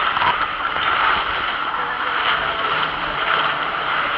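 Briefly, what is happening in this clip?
Skis sliding on packed snow while being towed uphill by a drag lift: a steady scraping hiss with a few small clicks and knocks.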